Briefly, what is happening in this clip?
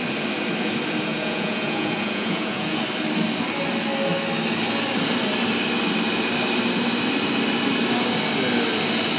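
MEP Shark 320 CNC horizontal band saw running a semi-automatic cycle: its gear-driven two-speed electric motor and blade make a steady mechanical hum with a faint high whine.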